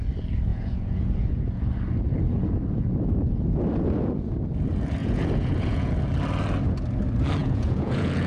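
Off-road race vehicle's engine running hard, with surges of louder noise in the second half, over heavy wind rumble on the microphone.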